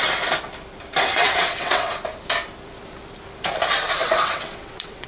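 Clattering and scraping of a homemade metal twig stove and its sticks being handled and set in place on a grill stand. Near the end come two sharp clicks as a lighter is sparked, then the steady hiss of its flame, lighting the twigs.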